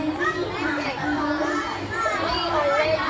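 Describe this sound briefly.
A crowd of children talking and calling over one another in a continuous hubbub of overlapping voices.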